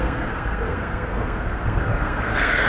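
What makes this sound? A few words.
bird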